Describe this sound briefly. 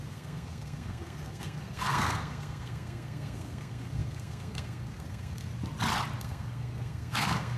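Arabian gelding cantering on an indoor arena's dirt footing: soft hoofbeats over a steady low hum.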